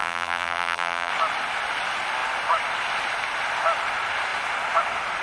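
Canada geese honking: five short honks, evenly spaced a little over a second apart, over a steady background hiss.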